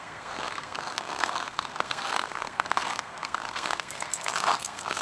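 Irregular crunching and squeaking of very cold, dry snow underfoot, at about forty below, growing louder and busier toward the end.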